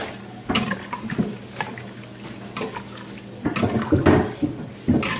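Metal spoon stirring a thin, liquid curry in a stainless steel Instant Pot inner pot: irregular clinks and scrapes of metal on the pot wall with the broth sloshing, busiest about three and a half seconds in.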